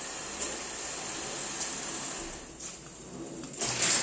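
Car engine idling steadily in an enclosed garage, a continuous even hum and hiss, dipping briefly near the end.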